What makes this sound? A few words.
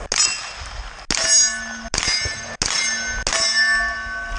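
gunshots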